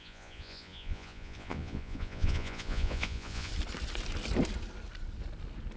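Mountain bike rolling over a rough trail: tyres rumbling on stones and roots, with irregular knocks and clatters from the bike over bumps, a few harder thumps among them.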